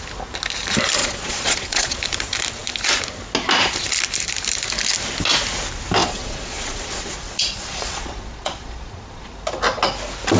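Crinkling of a clear plastic bearing wrapper as gloved hands open it and take out a small ball bearing, with light clicks of metal parts set down on the wooden bench. The crinkling is thickest in the first half and thins out toward the end.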